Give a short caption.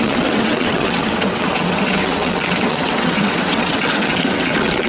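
OO gauge model train running on its track: the locomotive's small electric motor whirring, and the wheels clicking over the rail joints.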